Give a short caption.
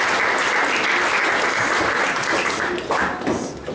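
Audience applauding, many hands clapping at once.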